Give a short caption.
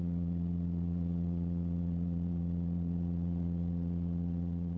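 Mooney M20J's four-cylinder Lycoming IO-360 engine and propeller droning steadily in flight, heard from inside the cockpit. The pitch and level stay even throughout.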